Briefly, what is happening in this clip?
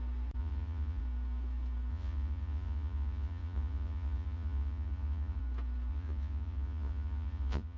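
Wood-Mizer LT15 Wide sawmill engine idling steadily.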